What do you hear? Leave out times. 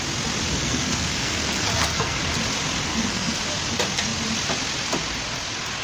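A steady rushing hiss, with a few light clicks and knocks as parts of a front-loading washing machine are handled during reassembly.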